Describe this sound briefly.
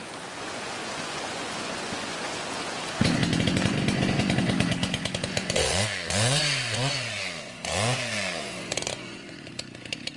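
Two-stroke chainsaw cutting into a fallen tree trunk.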